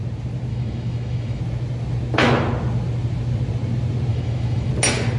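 Two metallic clunks, about two and a half seconds apart, as cast-iron vise parts are handled and set down on a steel welding table, over a steady low hum.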